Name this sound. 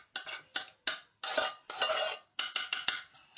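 spoon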